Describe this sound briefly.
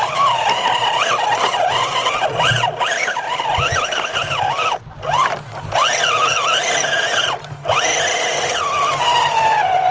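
Electric motor and gearbox of a miniature RC crawler truck whining, the pitch wavering up and down with the throttle as it crawls over gravel.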